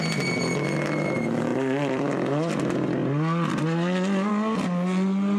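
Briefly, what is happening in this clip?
Ford Fiesta rally car's engine under hard throttle. The note wavers up and down through a corner.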